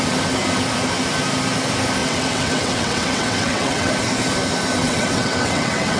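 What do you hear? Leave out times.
Handheld hot-air welder's blower running steadily, a constant rushing hiss with a steady hum, as its nozzle heat-welds a patch onto white single-ply roofing membrane.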